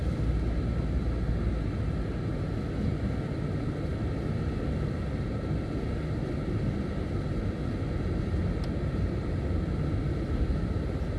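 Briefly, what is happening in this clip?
Steady low rumble of a moving road vehicle, engine and tyre noise running evenly, with a few faint clicks.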